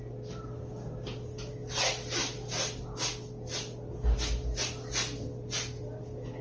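Blue painter's tape being pulled off the roll and pressed down onto a granite countertop: a series of about eight short tearing pulls in under four seconds, starting about two seconds in, over a steady low hum.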